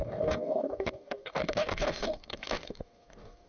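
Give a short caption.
Water splashing and sloshing around a camera held in and just under the water.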